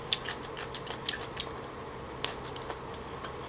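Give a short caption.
Close-miked chewing of a piece of yellow pickled radish.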